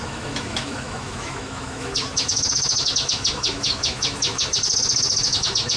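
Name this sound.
leafbird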